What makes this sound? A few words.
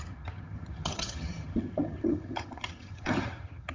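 wire spool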